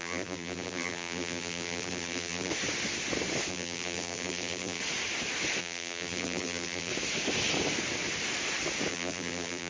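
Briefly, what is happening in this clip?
Sea breeze blowing on the microphone in uneven gusts, over waves breaking on a rocky shore.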